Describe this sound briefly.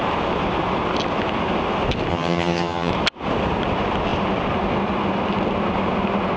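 Strong storm wind blowing across a ship's deck and buffeting the microphone, over the rush of a breaking, spray-swept sea. The sound cuts out for an instant a few times.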